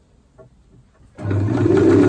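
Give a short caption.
Vintage Elna Lotus SP electric sewing machine straight stitching.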